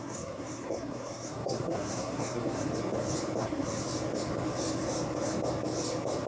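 Marker pen writing on a whiteboard: a run of faint, irregular strokes and small taps as characters are drawn, starting about half a second in.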